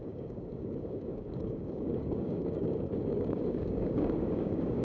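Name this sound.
wind noise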